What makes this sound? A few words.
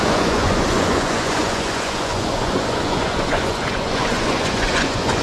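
ocean waves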